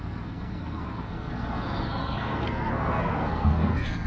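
Outdoor traffic noise: a passing vehicle swells and fades in the middle, over a steady low hum.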